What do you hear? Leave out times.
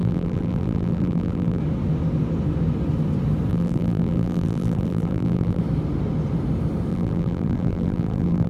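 Airbus A319 jet engines running at taxi power, heard from inside the cabin.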